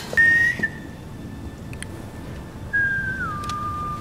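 A person whistling a short two-part signal call: one steady high note, then, about three seconds in, a high note that drops to a lower held one. It is the secret signal whistle shared with Nat.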